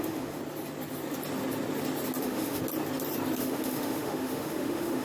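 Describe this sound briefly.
Two people eating instant noodles with forks: soft chewing and slurping, with a few sharp clicks of forks against the plates, over a steady low hum.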